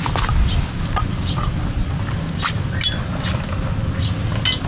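Dishes and utensils clinking: several sharp separate clinks, one about two and a half seconds in ringing briefly, over a steady low background rumble.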